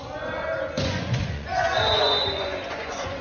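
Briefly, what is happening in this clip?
Indoor volleyball rally: the ball being struck and bouncing on the hardwood gym floor, with players and spectators shouting in the echoing hall. Several short, shrill high tones cut through at intervals.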